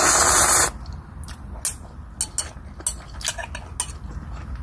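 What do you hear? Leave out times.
Eating instant cup ramen: noodles slurped in several noisy bursts.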